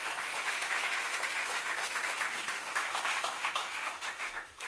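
Small audience applauding with many hands clapping, dying away near the end.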